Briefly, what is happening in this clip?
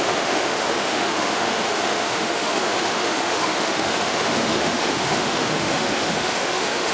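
RYOBI 758P eight-colour sheetfed offset press running: a loud, steady rush of machine noise that does not change.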